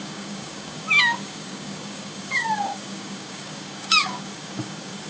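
Bengal kitten giving faint, short squeaky meows, each falling in pitch, about one every second and a half.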